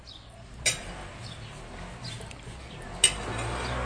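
Spoons clinking against plates during a meal, with a sharp clink about half a second in and a louder one near the end, followed by a brief rustle.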